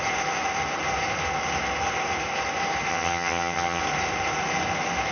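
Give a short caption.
Electric drain-cleaning machine running steadily with a constant motor whine, snaking out a kitchen drain line clogged with grease.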